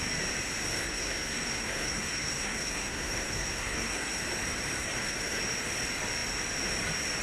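Steady rushing sound of falling water accompanying an LED waterfall light display, with a continuous high-pitched whine over it.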